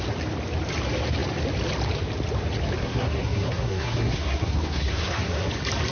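Hot tub water churning and bubbling steadily from the pool's jets.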